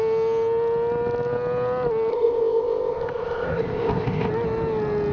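Yamaha YZF-R6 inline-four race engine running hard at high revs, with wind rush over the camera on the front of the bike. The engine note climbs, drops sharply at an upshift about two seconds in, climbs again, then eases gradually lower over the last couple of seconds.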